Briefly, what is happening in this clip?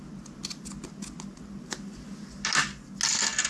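Clear glossy slime being mixed and squeezed by hand, giving irregular sticky clicks and crackling pops, some in quick runs.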